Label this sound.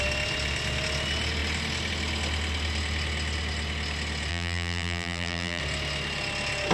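backhoe loader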